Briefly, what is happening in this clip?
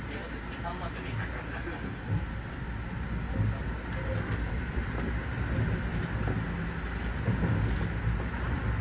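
Keio Line electric train heard from just behind the driver's cab: a steady low rumble of wheels and running gear as it pulls away and gathers speed.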